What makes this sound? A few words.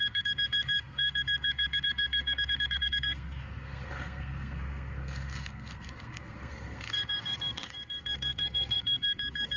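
metal detector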